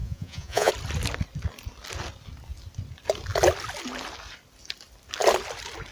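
Handfuls of bait thrown by hand into still water, landing in about four splashes a second or two apart, with wind rumbling on the microphone at the start.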